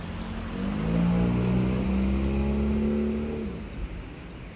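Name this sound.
crossing bell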